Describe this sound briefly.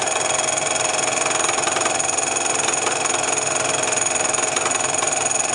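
Vertical milling machine running, its spinning cutter taking a shallow cut across the crown of a hypereutectic aluminium piston as the table feeds it through, reducing the piston's compression height.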